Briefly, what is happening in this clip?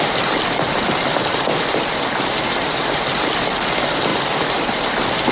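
Steady rain pouring down, with a few sharp taps of drops standing out.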